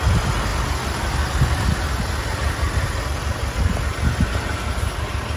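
Wind buffeting the microphone: an irregular low rumble with gusts that rise and fall.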